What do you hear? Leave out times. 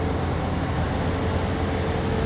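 Steady industrial machine noise with a low hum and a whine that fades in and out, as of air-driven conveying and factory machinery running.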